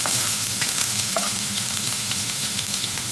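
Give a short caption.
Diced onion and garlic sizzling in hot oil in a nonstick pot, stirred with a spatula that now and then clicks and scrapes against the pan.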